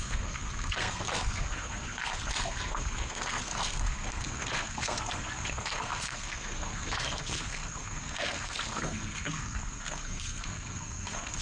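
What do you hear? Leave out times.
Canoe paddle strokes: the blade dipping and pulling through calm creek water, with irregular splashes and drips as the paddle is lifted and switched, and water washing past the hull of a solo marathon racing canoe. A steady high-pitched whine runs underneath.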